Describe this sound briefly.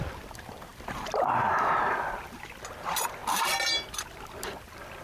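Indistinct low voices, with scattered clicks and knocks and a brief rapid rattle from a steel foot trap and its chain being handled on a rebar drowning rod.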